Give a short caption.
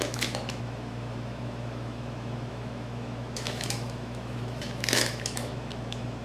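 Intermittent short scraping and clicking sounds of kitchen utensils being handled while making macarons, over a steady low hum.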